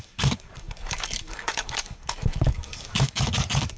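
Airsoft guns firing: sharp clacks in short irregular bursts, several clusters with gaps between them.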